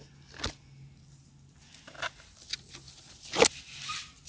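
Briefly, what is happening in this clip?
Handling noise: a hand brushing through potted geranium leaves and stems, with a few sharp clicks.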